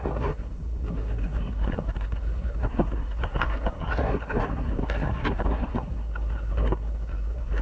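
Mountain bike riding along a dirt singletrack: a constant low rumble of wind and vibration on the bike-mounted camera, with frequent irregular clicks and rattles as the bike jolts over bumps in the trail.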